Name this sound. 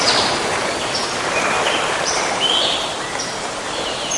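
ocean surf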